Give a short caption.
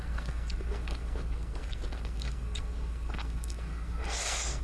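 Close-miked chewing and mouth sounds of someone eating rice and chicken curry by hand, with a handful of sharp smacks scattered through, over a steady low hum.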